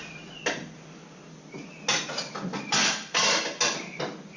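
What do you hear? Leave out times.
Dishes and cutlery clattering and knocking together as they are washed in a kitchen sink.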